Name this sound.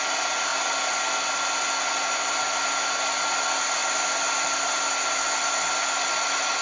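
heat gun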